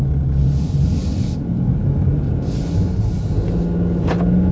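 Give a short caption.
Car driving on a snowy road, heard inside the cabin: a steady low rumble of engine and tyres.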